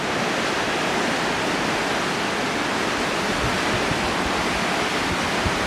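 Steady rushing of water from a mountain river or waterfall, an even hiss, with a couple of low wind thumps on the microphone near the end.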